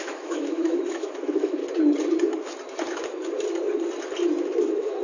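Show King pigeons cooing in repeated low phrases, mixed with the quick slaps and scuffles of flapping wings as two of them fight.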